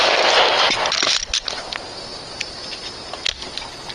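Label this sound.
pistol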